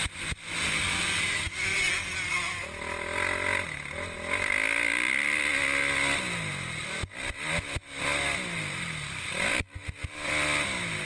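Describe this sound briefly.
Motocross bike engine revving hard and easing off again and again, its pitch rising and falling through the corners and straights, heard close up from the bike's own onboard camera. The sound cuts out for an instant many times.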